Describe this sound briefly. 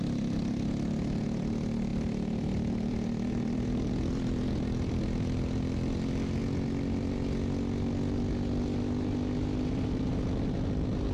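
Briggs & Stratton LO206 single-cylinder four-stroke kart engine racing at full throttle, its pitch climbing steadily down a straight.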